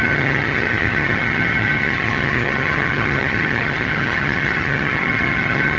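Model railroad freight cars rolling steadily along the track: a continuous rolling rumble of small wheels on rail, with a steady high whine over it.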